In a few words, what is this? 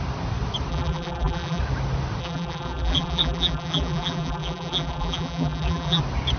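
robin nestling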